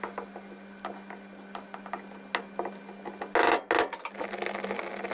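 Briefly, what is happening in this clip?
Cooking at the hob.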